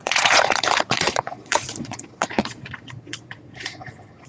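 Foil trading-card pack wrapper crinkling and tearing as it is opened, dense for the first two seconds, then thinning to sparse light clicks and rustles as the cards are slid out.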